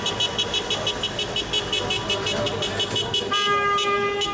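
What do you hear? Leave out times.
Car horns honking in a street convoy.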